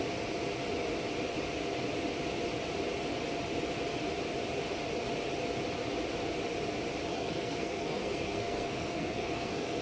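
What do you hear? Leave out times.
Steady whir and hum of a Brasília Metro Série 1000 train's equipment as it stands at the platform, with a steady whine running through it.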